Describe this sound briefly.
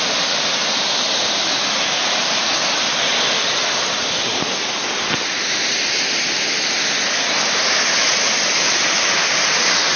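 Waterfall pouring into its plunge pool.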